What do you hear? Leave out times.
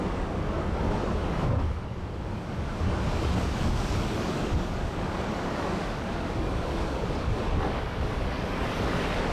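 Sea surf crashing against limestone cliffs and washing off the rock shelves in a steady roar of water, with wind buffeting the microphone.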